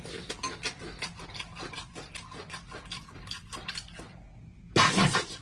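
Open-mouthed chewing of Takis rolled tortilla chips: many quick crunches. About four and a half seconds in comes a brief loud vocal outburst.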